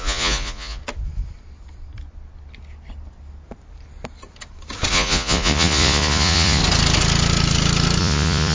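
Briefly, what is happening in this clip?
Petrol-engined lawn scarifier (verticutter): a few brief sounds.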